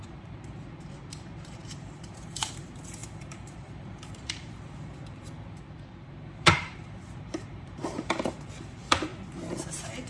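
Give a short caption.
Cardboard card box and deck of oracle cards handled on a tabletop: scattered taps and knocks.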